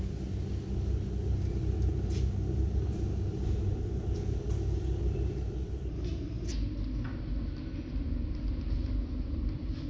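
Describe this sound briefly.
A steady low rumble.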